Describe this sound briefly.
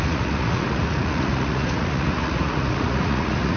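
City street traffic: a steady rumble of passing cars and other vehicles, with no single event standing out.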